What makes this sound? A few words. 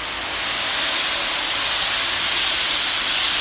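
street noise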